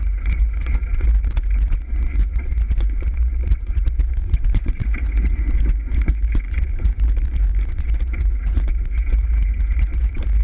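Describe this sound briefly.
Mountain bike riding over a dirt and leaf-covered forest trail, heard through a bike- or body-mounted action camera: a constant heavy rumble of wind and vibration on the microphone, with continual small rattles and knocks from the bike over the rough ground.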